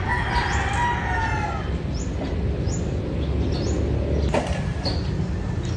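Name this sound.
rooster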